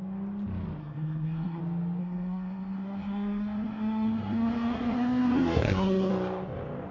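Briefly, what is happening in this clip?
BMW 335i's N55 turbocharged straight-six, with catless downpipes and a muffler delete, accelerating hard toward and past the roadside.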